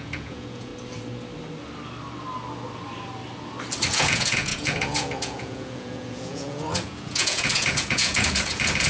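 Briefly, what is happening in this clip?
Cats yowling at each other through a screen door: several long, wavering, drawn-out howls in turn. Between them come short bursts of the screen door rattling as a cat paws at it.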